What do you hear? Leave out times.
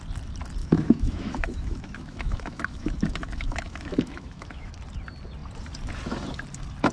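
Wind rumbling on the microphone.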